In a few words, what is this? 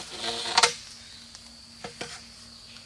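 knocking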